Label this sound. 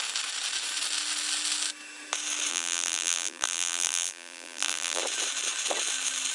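MIG welder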